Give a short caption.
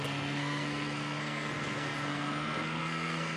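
Snowmobile engine running while towing a sled, heard from on board.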